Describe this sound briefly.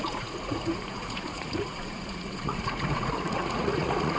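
Underwater sound of a scuba diver's regulator breathing.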